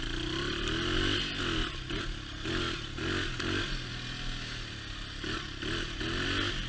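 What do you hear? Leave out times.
Honda XR80R's small air-cooled four-stroke single-cylinder engine running as the dirt bike is ridden, its revs rising and falling again and again as the throttle is worked. The bike is not running well, which the owner puts down to compression or the spark plug.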